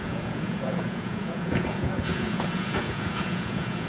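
Steady low rumbling noise with a faint hiss and a few soft clicks, with no voice.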